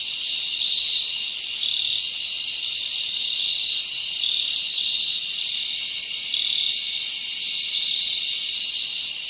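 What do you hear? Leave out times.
Steady high-pitched chorus of night insects, a continuous trill with quick chirps repeating over it.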